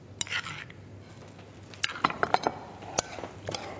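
Spoon stirring a chopped vegetable salad with its dressing in a glass mixing bowl. About halfway through, a run of sharp clinks starts as the spoon strikes the glass, a few of them ringing briefly.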